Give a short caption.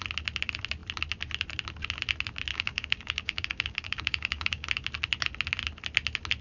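Typing on a Mykeyclub Jris80, an 80% aluminium gasket-mount custom keyboard built with full foam and a foam reinforcement plate, picked up by a dynamic mic. Quick strings of keystrokes with a few short pauses in the first part.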